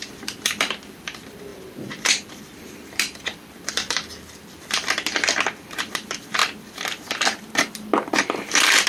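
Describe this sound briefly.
Clear plastic bag crinkling in irregular spells as a bagged USB charging cable is handled and unwrapped.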